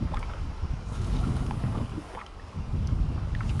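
Wind buffeting the microphone in an open boat on choppy water: a steady low rumble that eases briefly a little past halfway.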